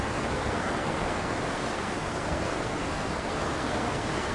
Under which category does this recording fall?
Soundscapes > Urban